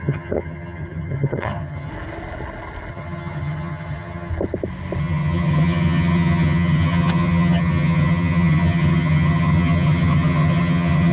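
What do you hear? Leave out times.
Suzuki DF40 three-cylinder four-stroke outboard motor running.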